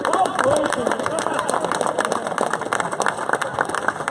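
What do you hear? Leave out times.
Men's voices on an outdoor court.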